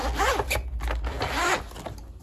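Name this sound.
zipper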